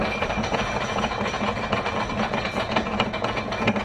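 Roller coaster train being hauled up the chain lift hill: a steady clatter of the lift chain with rapid clicking of the anti-rollback ratchet, and a steady hum underneath.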